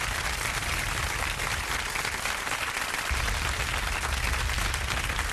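Applause: a dense, steady spell of clapping, with a low bass running underneath that drops out briefly about two and a half seconds in.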